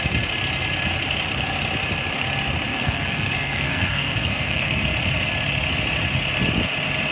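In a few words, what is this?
garbage truck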